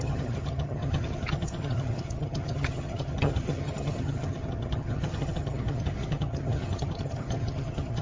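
Wooden spoon stirring thick chili in a metal pot: scattered small clicks and scrapes of the spoon against the pot and through the sauce, over a low steady hum.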